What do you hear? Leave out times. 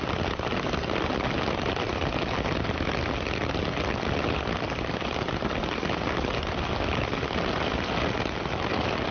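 Heavy rain falling on a clear plastic umbrella overhead and splashing on wet asphalt: a steady, dense hiss that does not let up.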